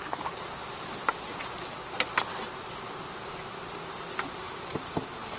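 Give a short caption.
Honeybees buzzing faintly around an open hive, with scattered light clicks and taps as a plastic pail feeder is handled and set upside down on the wooden inner cover.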